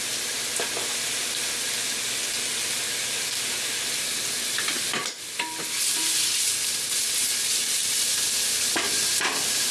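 Diced onion sizzling in hot olive oil in an enamelled cast-iron Dutch oven while a wooden spoon stirs it. The sizzle is steady, with a brief dip about halfway through, and there are two sharp knocks near the end.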